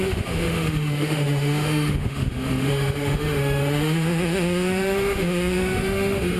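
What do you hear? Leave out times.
Go-kart engine running under load on track, its pitch rising as it accelerates and dropping as the throttle is lifted, over and over.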